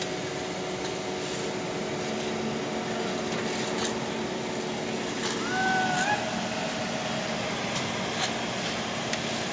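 Engine of an asphalt paver running steadily, with rakes and brooms scraping and ticking over freshly laid bitumen mix. A brief wavering call rises and falls about five and a half seconds in.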